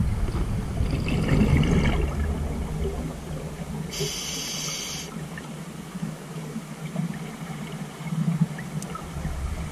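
A scuba diver's regulator breathing, heard through an underwater camera housing: bursts of exhaled bubbles rumbling and gurgling, and one hissing inhalation through the demand valve about three and a half seconds in.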